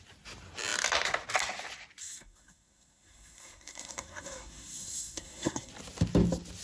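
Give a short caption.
A spiral-bound sketchbook being handled.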